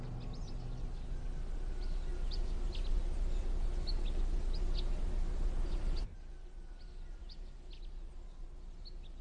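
Small birds chirping now and then over a low, steady outdoor rumble. The rumble cuts off abruptly about two-thirds of the way through, leaving the chirps over a quieter background.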